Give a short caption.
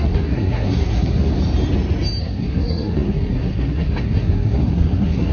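Empty covered hopper cars of a freight train rolling steadily past: a continuous rumble of steel wheels on rail, with clicks over rail joints and a few brief high wheel squeals.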